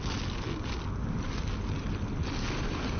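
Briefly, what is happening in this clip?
Wind buffeting the microphone: a steady low rumble, with a few faint short rustles over it.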